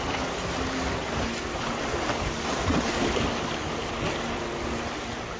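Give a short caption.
River rapids rushing and splashing around a canoe as it runs them, with wind buffeting the microphone.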